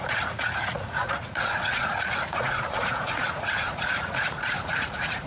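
A utensil stirring and scraping in a pan of boiling sugar syrup, with irregular scraping strokes over the bubbling. The syrup is being cooked down over medium heat toward the soft-thread stage.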